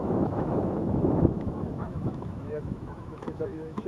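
Wind buffeting an outdoor microphone, loudest in the first two seconds, with faint distant voices from the pitch coming through later on.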